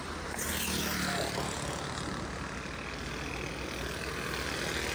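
Car engine running steadily, with a noisy rush that swells louder twice, about half a second in and again near the end.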